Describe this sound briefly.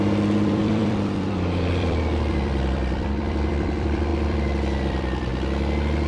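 M113 armoured personnel carrier's engine running under way.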